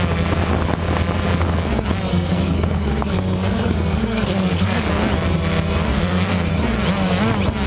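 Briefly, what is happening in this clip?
DJI Phantom quadcopter's electric motors and propellers running in flight, heard close up from the camera on board: a loud, steady buzz whose pitch wavers up and down as the motor speeds change.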